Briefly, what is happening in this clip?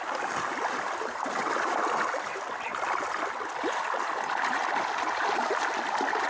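Steady splashing and churning of pond water as a crowd of tilapia feeds at the surface.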